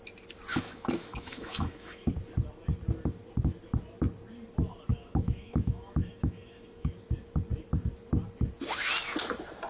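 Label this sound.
tapping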